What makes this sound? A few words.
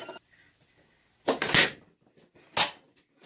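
knocks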